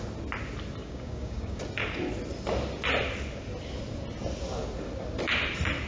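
Billiard balls clicking together on neighbouring tables in the hall: a handful of sharp, short clicks spaced a second or more apart, the loudest near the end.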